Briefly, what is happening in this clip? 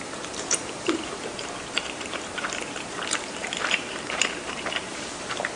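Close-miked chewing of rotisserie chicken: irregular wet mouth smacks and small clicks, a few of them sharper and louder.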